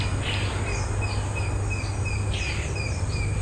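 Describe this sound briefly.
Steady high-pitched trilling of rainforest insects.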